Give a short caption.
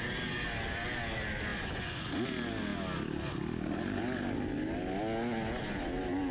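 2023 KTM 300 XC fuel-injected two-stroke single being ridden hard, its pitch rising and dropping again and again as the throttle is opened and shut through corners and straights. A steady rush of wind and road noise lies under it.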